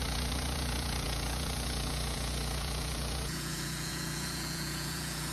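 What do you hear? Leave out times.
Wood-Mizer LT15 portable band sawmill running steadily, its engine humming while the band blade saws through a sugar pine log. The sound changes abruptly a few times.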